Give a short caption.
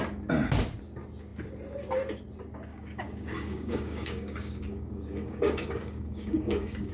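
Scattered sharp knocks and clicks from movement and handling in a small tiled room.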